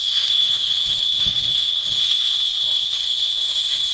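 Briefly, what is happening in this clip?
Forest insect chorus.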